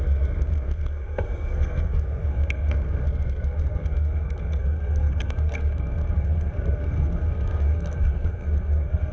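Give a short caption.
Wind buffeting the microphone of a handlebar-mounted camera on a moving road bike: a loud, steady low rumble. Sharp clicks and rattles from the bars come through now and then, and cars pass the bike.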